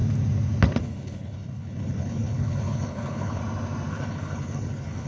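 A vehicle engine idling with a steady low hum. A single sharp bang comes a little over half a second in.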